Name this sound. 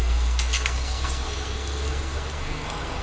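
hand tool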